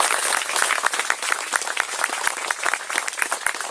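Audience applauding: a dense, irregular patter of many people clapping.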